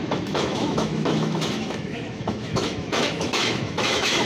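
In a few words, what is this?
wrestling ring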